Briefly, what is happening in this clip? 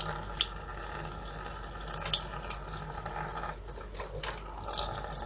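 Tap water running into a plastic basin while Malabar spinach leaves are washed by hand, with splashing as the leaves are lifted and turned.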